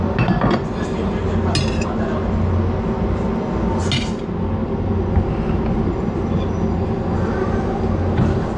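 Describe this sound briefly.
Ceramic dishes, a ceramic butter-dish lid and a table knife clinking and knocking.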